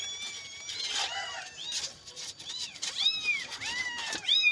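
Young kittens mewing: short, high-pitched mews that rise and fall, about one a second, with the loudest near the end.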